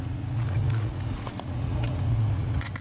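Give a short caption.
Electric arc welding on a steel lawnmower deck. A steady low hum runs throughout.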